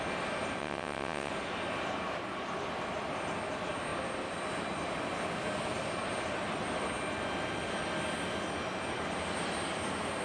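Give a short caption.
Jet airliner engines running: a steady, loud rush with thin high whining tones over it.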